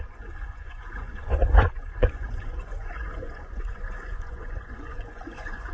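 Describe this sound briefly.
Underwater water noise.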